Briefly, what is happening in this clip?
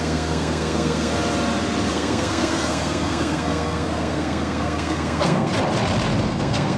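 Kobelco hydraulic excavator working, its diesel engine running steadily under the rough noise of demolition debris.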